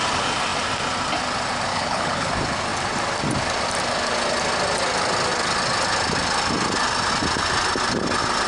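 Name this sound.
vehicle horn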